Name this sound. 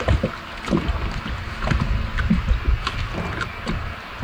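water lapping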